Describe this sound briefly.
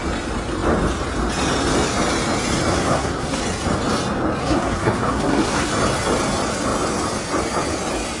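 Freight train coal gondolas rolling past at close range: a steady, dense noise of steel wheels running on the rails.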